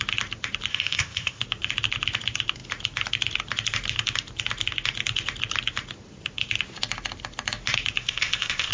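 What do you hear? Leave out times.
Typing on a Cannonkeys Bakeneko60 mechanical keyboard with lubed tactile Terry frankenswitches (Cherry housings, T1 stems, Gateron yellow springs), an FR4 plate and GMK keycaps: a steady stream of keystrokes, broken by a few brief pauses.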